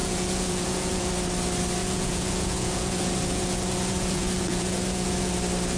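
Steady low electrical hum with a faint hiss under it, and a single faint click near the end.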